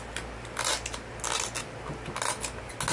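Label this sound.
adhesive tape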